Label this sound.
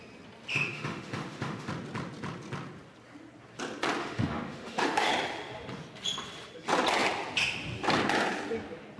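squash ball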